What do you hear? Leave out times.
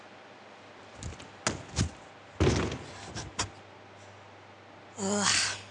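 A gymnast's bare feet and body thudding onto a sprung gymnastics floor and mat.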